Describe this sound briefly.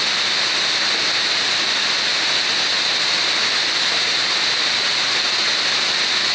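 Steady hiss of a recording's background noise, with a slightly brighter high band and no other sound in it.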